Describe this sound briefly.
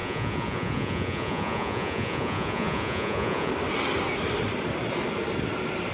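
Freight train of intermodal container flat wagons rolling past close by: a steady rumble and clatter of steel wheels on the rails.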